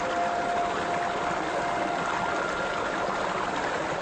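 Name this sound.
stream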